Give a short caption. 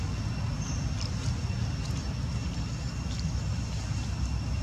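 Outdoor background noise: a steady low rumble with a thin, steady high whine over it and a few soft clicks or rustles. No monkey calls are heard.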